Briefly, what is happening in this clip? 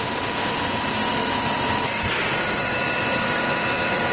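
Blown film extrusion line running: a steady rush of cooling air with machine hum and a few steady high whining tones.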